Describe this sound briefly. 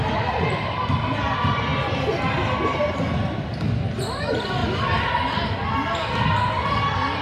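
Basketball game in a gym: the ball bouncing on the hardwood, sneakers squeaking and indistinct voices from players and spectators in the echoing hall.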